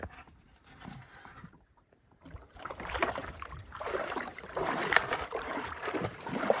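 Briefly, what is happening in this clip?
Water splashing and sloshing as a person wades through a shallow creek ahead of an aluminum canoe.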